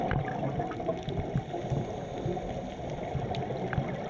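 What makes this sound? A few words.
scuba bubbles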